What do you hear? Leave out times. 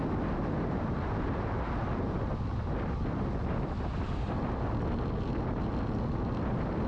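Steady wind rush on the microphone, with tyre noise from a road bike descending at speed.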